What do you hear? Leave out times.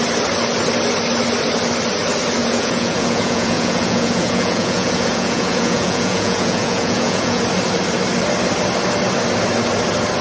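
Buckwheat flour milling plant running: a steady, dense machine noise.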